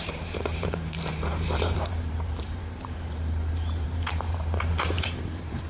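Close-up kissing and lip-smacking against a small dog's fur, a scatter of sharp little clicks and rustles, over a steady low hum.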